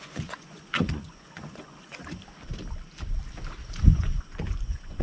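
Wind buffeting the microphone in gusts, a low rumble that swells and fades and grows stronger after about two seconds, with a few faint ticks and taps.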